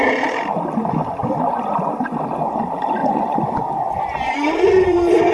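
Whale calling underwater: a moan with overtones that breaks off about half a second in, then a stretch of steady rushing water noise, then a second moan that rises and holds level near the end.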